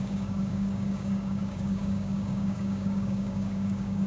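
Steady low hum with a constant pitch and no change in level, like a running motor or electrical hum in the room.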